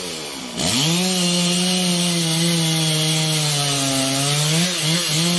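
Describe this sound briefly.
Large two-stroke chainsaw cutting into trembesi (rain tree) wood at full throttle, its engine note wavering as the chain loads up in the cut.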